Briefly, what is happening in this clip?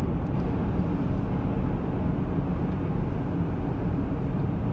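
Steady road noise inside a car's cabin while cruising on a highway: a low rumble of tyres and engine that holds level throughout.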